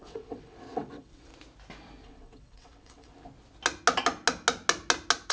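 Keyway broach in an aluminium drive wheel on an arbor press: a few faint clicks, then a quick run of about ten sharp metallic clicks, about five a second, in the last two seconds.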